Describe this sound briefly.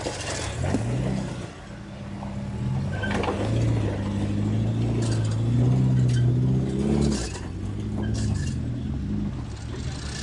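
Small four-cylinder rock-crawler engines pulling at low speed over boulders, revving up and easing off several times. Scraping and knocking of tyres and underbody against rock at intervals.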